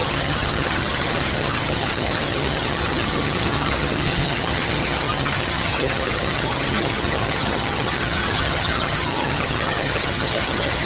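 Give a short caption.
Steady rushing noise of running water.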